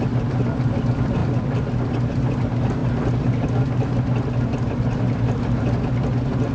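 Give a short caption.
An engine running steadily at an even speed, a constant low hum with no change in pitch.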